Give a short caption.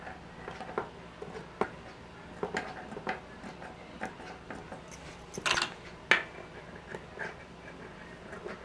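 Steel tailoring shears making small snips into the seam allowance of a curved neckline: short, irregular clicks with a few sharper snips and light fabric handling between them.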